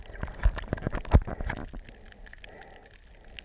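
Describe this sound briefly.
Water heard through a camera held under water.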